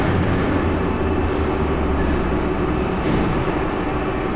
Brest, Belorus - Assembly of a new floor to the train
From inside the coach while it's lifted and workers assemble a new floor. The train including all passengers entered a hall where the process takes place in order to make it fit the size of Russian rails. Binaural recording (Tascam DR-07 + OKM Klassik II).
Brest, Belarus, October 2015